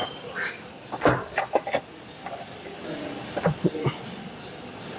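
Scattered knocks and clicks from a seated leg press machine as the feet are set on its metal footplate and the press begins, with faint voices underneath.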